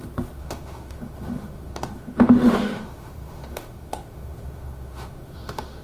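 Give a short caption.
Scattered light clicks and taps, irregularly spaced.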